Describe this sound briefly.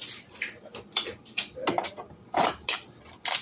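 Boiled blue crab shells cracking and snapping as they are pulled apart by hand, with wet sucking and chewing at the crab meat. A string of sharp cracks and clicks.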